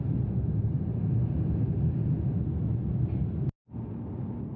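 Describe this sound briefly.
Steady engine and airflow noise of an airliner heard from inside the passenger cabin.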